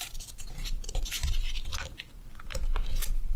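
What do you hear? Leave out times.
Sheet of printer paper being folded and creased by hand into a paper airplane.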